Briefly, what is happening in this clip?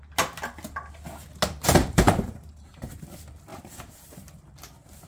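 A large cardboard carton being torn open and pulled apart by hand: rustling and scraping cardboard with several dull knocks and thumps.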